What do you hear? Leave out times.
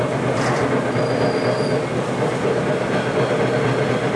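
Inside a TTC T-1 subway car running eastbound: a steady rumble of the wheels on the rails.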